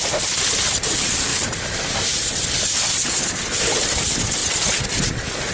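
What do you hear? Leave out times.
High-pressure water jet from a pressure-washer wand spraying against the metal body of an old road-cutting saw and the wet ground: a steady hiss that swells and dips as the spray moves over the machine.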